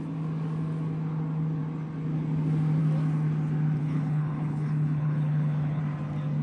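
Motorboat's outboard engine running steadily out on the lake, a steady drone that grows a little louder about two seconds in.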